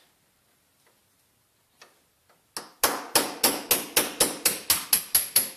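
Small hammer tapping rapidly on a metal part held against a steel vise, about four to five sharp metallic knocks a second, starting a little under halfway in. The taps are driving the remaining glass stub of a broken light guide out of its housing, whose glue has been softened by heating.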